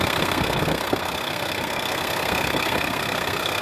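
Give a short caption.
Volvo VE D12 12.1-litre inline-six turbo diesel of a 2001 Volvo VNL semi truck idling steadily.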